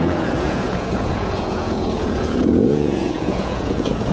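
Enduro dirt bike engine revving in sharp bursts as it climbs over rocks, the pitch rising steeply twice, near the start and again about three seconds in.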